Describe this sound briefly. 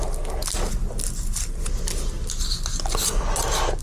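Feeler gauge blades clicking and scraping as they are picked out and slid between the cam lobes and valve buckets to measure valve clearances on a Peugeot 205 GTI cylinder head. The small metal clicks come irregularly over a steady low hum.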